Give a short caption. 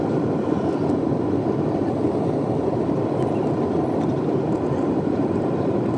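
Steady jet airliner cabin noise heard beside the wing: a constant rush of engine and airflow with a few faint steady tones above it, during the climb after takeoff.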